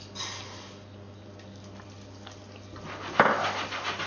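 Arborio rice poured into hot olive oil in a stainless steel saucepan, hissing as the grains hit the oil and fading over about a second. About three seconds in, the rice is stirred with a spatula, a sharper scrape followed by frying and stirring noise.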